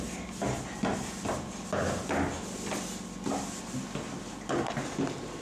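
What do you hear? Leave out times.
Irregular short taps and knocks, a toddler's unsteady first steps in small hard-soled shoes on the hallway floor, coming in uneven clusters.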